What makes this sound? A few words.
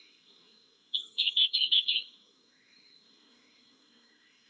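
bird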